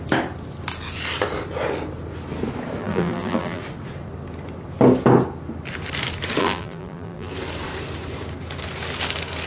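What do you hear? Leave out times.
Dishes and cutlery clinking and knocking as they are handled and set down, in irregular strokes with some scraping and rustling between.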